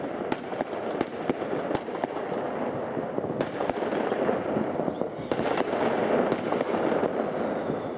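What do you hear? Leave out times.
Many fireworks going off at once: a dense, continuous crackle with frequent sharp bangs.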